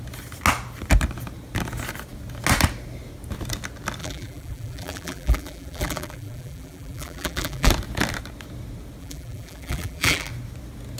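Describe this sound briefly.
Plastic Blu-ray cases being handled: a string of sharp, irregular clicks and snaps as the cases are opened and shut and the discs are handled, with softer rustling between.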